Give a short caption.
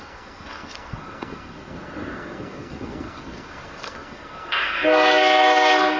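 Multi-chime horn of a BNSF GE diesel locomotive on an approaching freight train sounding the grade-crossing signal: long, long, short, long.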